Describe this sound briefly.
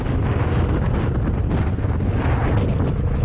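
Quad bike (ATV) engine running as it is ridden.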